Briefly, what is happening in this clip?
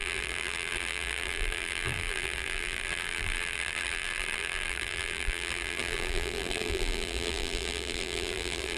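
Steady rushing noise of street luge or longboard wheels rolling on asphalt, mixed with wind.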